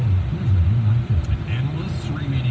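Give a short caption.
A man's voice talking, low and muffled, inside a car's cabin over the low rumble of the car idling in traffic.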